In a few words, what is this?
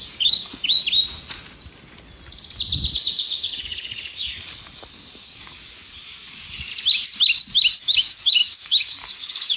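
bird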